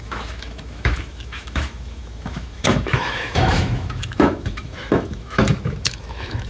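Objects being handled and put away: a series of separate knocks and clunks, the loudest about three and four and a half seconds in.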